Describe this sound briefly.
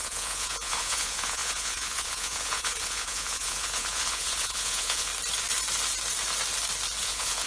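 A thin bánh xèo crêpe of rice-flour and turmeric batter with shrimp, sizzling in oil in a nonstick pan: a steady hiss scattered with small crackles.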